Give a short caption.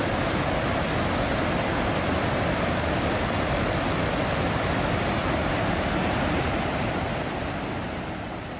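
Muddy floodwater pouring over the edge of a grassy earth bank in a wide cascade.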